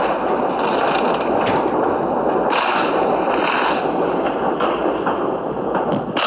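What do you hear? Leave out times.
Aerial fireworks bursting without a break: a dense run of overlapping pops, crackles and bangs.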